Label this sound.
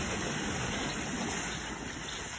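water splashing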